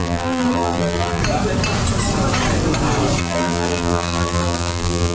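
Food sizzling on a teppanyaki griddle, with metal spatulas clicking and scraping against the hot plate and diners' chatter behind.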